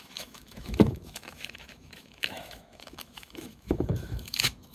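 Handling noises: a sharp knock about a second in, then scattered crinkling and lighter knocks, with a cluster of them near the end.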